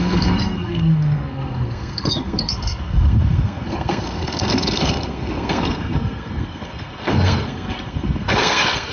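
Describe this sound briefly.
Rear-loader garbage truck running a packer cycle.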